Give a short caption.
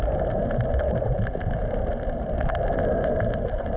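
Muffled underwater sound from a camera held under the sea while snorkeling: a steady watery rush and low rumble with a constant hum.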